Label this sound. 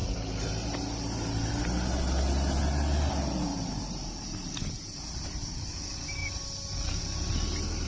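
tractor engine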